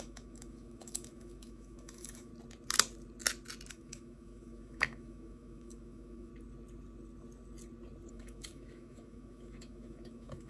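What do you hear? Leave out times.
Crab shells cracking as crab legs are broken open by hand: scattered sharp cracks and snaps at irregular intervals, over a faint steady hum.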